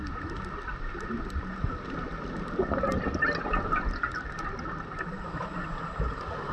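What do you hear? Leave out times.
Underwater sound picked up by a dive camera.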